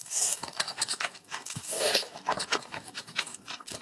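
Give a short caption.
Close-miked eating sounds of noodles: wet slurping and chewing, with a dense run of small smacks and clicks.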